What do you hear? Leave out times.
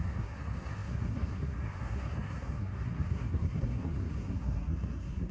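Large tractor's diesel engine running steadily under load as it tows a boat on its trailer up a gravel beach.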